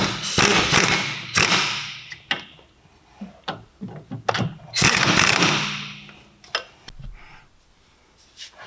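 Cordless impact wrench with a socket running in the brake caliper bracket bolts on a Vauxhall Corsa C front hub, snugging them down before they are torqued to 100 newton meters. Two bursts of rapid hammering, the second starting about four and a half seconds in.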